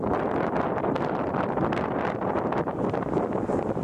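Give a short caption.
Wind buffeting the camera microphone.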